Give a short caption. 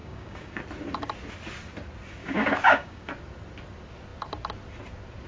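Cardboard boxes being handled: a doll's cardboard carton slid out of a cardboard shipping box and turned in the hands, rubbing and scraping in short bursts with scattered light clicks.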